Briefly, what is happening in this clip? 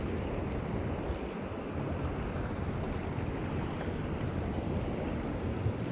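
River water flowing over and around rocks at the shore, a steady rushing noise.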